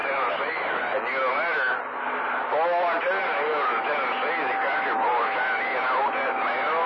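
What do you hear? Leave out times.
CB radio receiving channel 28 skip: distant stations' voices come in garbled and unintelligible, overlapping in static, with the sound band-limited like a radio speaker.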